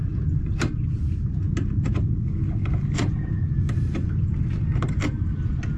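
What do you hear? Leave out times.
Metal hand tools and small engine parts clicking and clinking at irregular moments as bolts and washers are fitted on an engine, over a steady low rumble.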